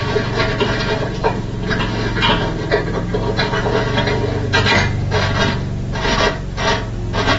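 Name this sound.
metal parts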